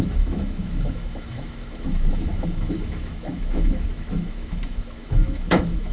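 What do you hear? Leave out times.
Water slapping and lapping against the hull of a small fishing boat under a steady low rumble and faint hum, with scattered small knocks and clicks on board.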